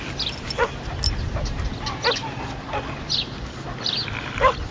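Dogs yipping and whining in a string of short, high calls, several of them sliding in pitch, as two leashed dogs meet and greet.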